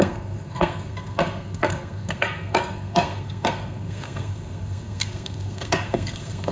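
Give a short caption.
Chopped garlic sizzling gently in oil in a nonstick wok.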